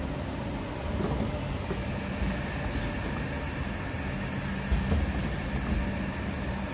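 Automatic rotary perfume filling and capping machine running: a steady mechanical hum with a few light knocks and clicks.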